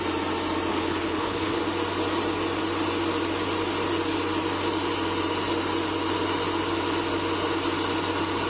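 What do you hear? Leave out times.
Kubota Harvesking DC-68G combine harvester's diesel engine and machinery running steadily while its unloading auger discharges threshed paddy grain, a continuous loud mechanical drone.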